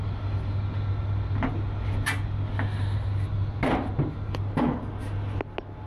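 Split air conditioner's outdoor unit running with a steady low hum, its fan motor now on a new capacitor and running properly. Several sharp knocks and taps from handling against the plastic casing, the loudest about four and five seconds in.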